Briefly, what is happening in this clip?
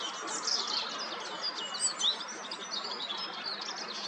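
Small songbird singing: rapid, high-pitched warbling and twittering phrases in long bursts.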